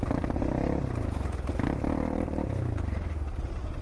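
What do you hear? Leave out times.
Dirt bike engine running while descending a rocky track, its revs rising and falling repeatedly as the throttle is blipped and let off.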